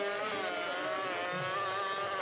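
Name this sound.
motorcycle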